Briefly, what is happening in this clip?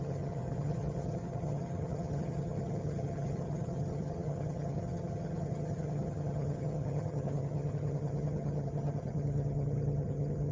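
2012 Mustang GT's 5.0 L Coyote V8 idling through a Pypes 3-inch off-road X-pipe and Magnaflow Competition cat-back exhaust, just after start-up, a deep steady burble.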